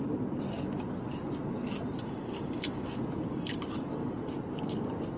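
Close-up chewing of a hash brown: small crunches and wet mouth clicks scattered through, over a steady low hum in the car's cabin.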